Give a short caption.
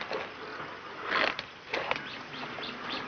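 African elephants tearing and chewing acacia bark: sharp snaps and crackles of bark and twigs, with rustling of dry bark strips.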